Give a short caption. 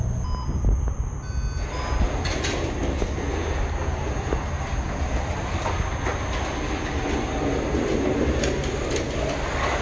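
A Carrera McLaren M20 slot car lapping a plastic slot-car track: its small electric motor whines and its tyres and guide rumble in the slot.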